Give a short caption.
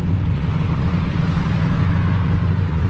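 Chevrolet Monte Carlo engine idling steadily with a low, even drone.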